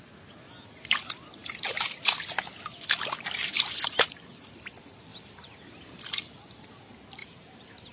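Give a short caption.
Hands scooping and grabbing in shallow muddy water in a flooded rice field.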